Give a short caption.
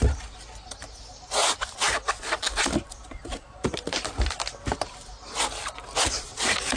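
Large kitchen knife slicing through the fibrous husk of a fresh green coconut.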